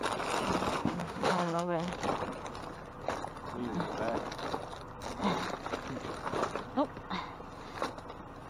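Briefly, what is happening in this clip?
Plastic candy wrappers and bags rustling and crinkling as hands rummage through packaged Christmas candy, with scattered sharp crackles.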